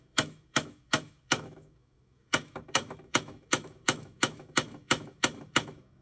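Wooden mallet tapping a square hardwood pin into a glued komisen (drawbore) joint in Douglas fir: quick, even strikes at about three a second, five, then a pause of about a second, then ten more.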